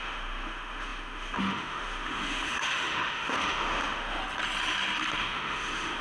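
Ice hockey play: skate blades scraping and carving on the ice, with several sharp cracks of sticks striking the puck or the puck hitting the boards.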